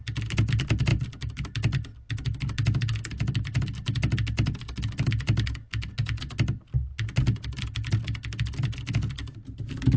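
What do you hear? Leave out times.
Fast typing on a mechanical keyboard with clicky Cherry MX Blue switches: a dense, continuous run of key clicks. It is first heard without O-rings, and later with rubber O-ring dampeners on the keycap stems, which keep the keys from bottoming out and so make them quieter.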